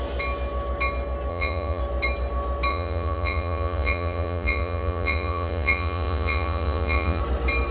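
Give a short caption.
Diesel-electric locomotive horn sounding two blasts.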